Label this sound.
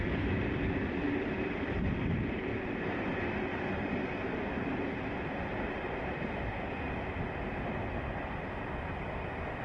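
train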